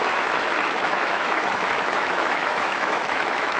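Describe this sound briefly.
Studio audience applauding: a few scattered claps.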